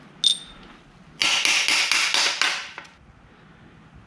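A single metal click, then a quick run of about six sharp metallic taps with a brief ring, as the thrust main bearing cap is knocked loose from a Ford 351 Windsor stroker block and lifted off.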